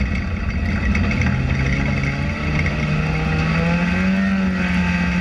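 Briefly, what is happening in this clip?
A stock car's engine running hard, heard from inside its stripped, caged cabin during a dirt-track enduro race, over a heavy rumble.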